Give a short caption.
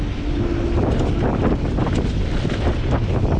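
Mountain bike running fast down a loose dirt and gravel trail: wind buffeting the helmet camera's microphone, with tyres crunching over stones and the bike clattering.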